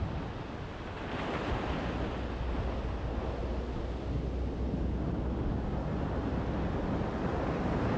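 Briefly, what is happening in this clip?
Atlantic Ocean surf: waves breaking and washing up the beach in repeated swells, with wind buffeting the microphone.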